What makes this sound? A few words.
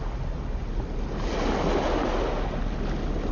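ocean waves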